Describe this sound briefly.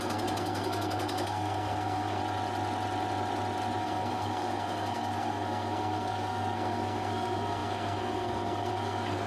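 Milling machine running with a shop-made single-point cutter, a 6 mm high-speed-steel bit, milling a radius into a block of wood. The steady hum of the machine runs throughout.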